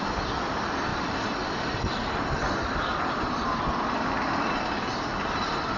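R68 subway train rolling slowly out of the tunnel over curved track and switches. The cars rumble steadily under a long wheel squeal that dips in pitch and rises again, with one sharp click about one and a half seconds in.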